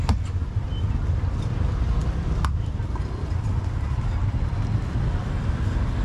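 Busy street-market background: a steady low rumble of passing traffic mixed with faint background voices, broken by a few sharp clicks.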